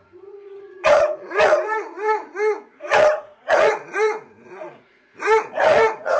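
A beagle and a basset hound howling and baying together: a string of short, loud bays, with one long drawn-out howl starting about half a second in that breaks into a warbling yodel before it fades out around two and a half seconds in.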